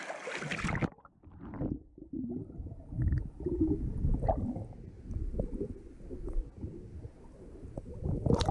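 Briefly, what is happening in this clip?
Underwater sound picked up by an action camera submerged in a lake: muffled, low rumbling and gurgling of water moving around the camera and swimmers' strokes, with a few sharp clicks.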